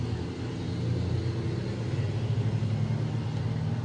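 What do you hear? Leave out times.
Ragdoll kittens purring as they are stroked.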